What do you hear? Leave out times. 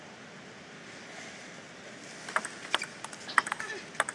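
Table tennis ball clicking.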